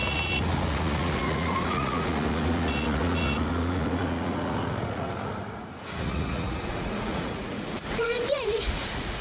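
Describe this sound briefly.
A car driven fast: the engine and road noise run steadily.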